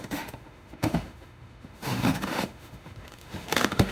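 Packaging being handled and opened: irregular rustling, crinkling and tearing, with a sharp knock about a second in and another near the end.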